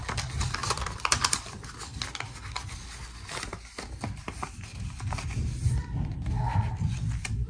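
Paper money and envelopes being handled: irregular rustling and crinkling with quick small taps and clicks.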